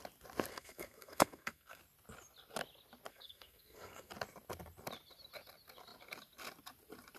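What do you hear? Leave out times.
Dry twigs and brushwood crackling and snapping close to the microphone.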